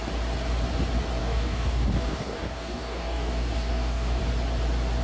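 RAKS DF-12TK desk fan running and oscillating, its motor freshly lubricated: a steady hum with a thin steady whine over a low rumble of moving air, the rumble easing briefly about two and a half seconds in.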